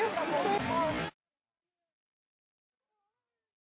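Men's voices shouting and calling out on an open football pitch, with rising and falling pitch, for about a second; then the sound cuts off abruptly into complete silence.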